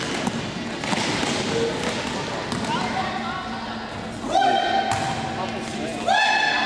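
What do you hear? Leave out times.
Basketball game sounds in a large gym: a ball bouncing on the hardwood floor with repeated thuds, amid players and spectators calling out and shouting.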